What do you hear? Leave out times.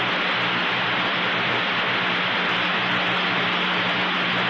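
Steady radio static hiss on an open air-to-ground communications loop.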